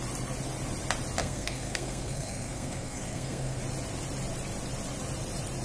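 Onions, peas and other vegetables with freshly cracked eggs frying in oil in a non-stick pan: a steady, even sizzle. A few light ticks come between one and two seconds in.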